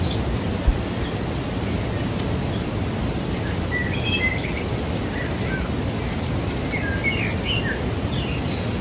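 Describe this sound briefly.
Steady rush of running water.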